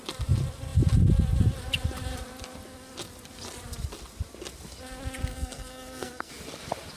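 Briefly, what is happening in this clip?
Bee buzzing as it forages among frailejón flowers.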